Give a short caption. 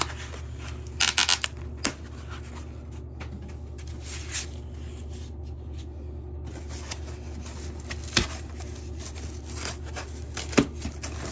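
Foam packaging wrap being pulled, scraped and torn off a bicycle's frame and crank, in a dozen short scattered rustles, rips and clicks over a steady low hum.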